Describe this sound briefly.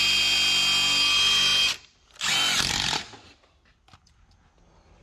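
Makita cordless driver running a screw through the sheet-metal heater can into a 2x4.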